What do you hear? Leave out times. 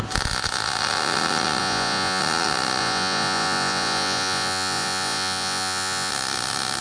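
Gas-shielded MIG welder laying a bead on steel plate with 75% argon / 25% CO2 shielding gas.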